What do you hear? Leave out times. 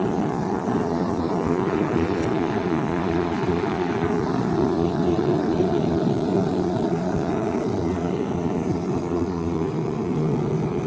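Hand-held propane torch burning with a steady rushing flame noise.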